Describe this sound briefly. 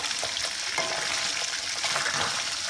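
Eel pieces deep-frying in hot oil in a wok: a steady sizzle full of small crackles.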